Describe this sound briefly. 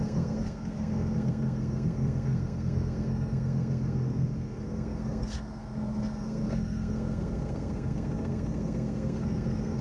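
Sea-Doo RXP-X 300 jet ski's supercharged three-cylinder Rotax engine idling steadily at no-wake speed.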